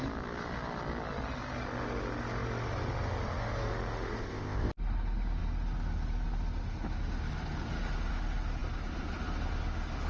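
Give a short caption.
Pegasus XL-SE microlight trike's engine and pusher propeller running as it taxis on grass, the engine speed rising and falling a few times.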